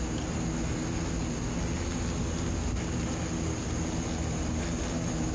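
Asian giant hornets stuck on a glue trap, buzzing their wings in a steady low drone over a low rumble. A thin high whine runs underneath, and there is a single sharp tap about three seconds in.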